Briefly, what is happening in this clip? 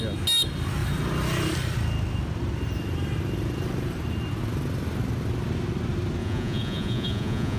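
Street traffic.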